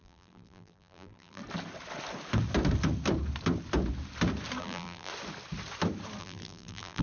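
Large northern pike thrashing in a landing net beside an aluminum boat. Water splashes heavily from about one and a half seconds in, with repeated sharp knocks against the hull, then eases to a few separate knocks near the end.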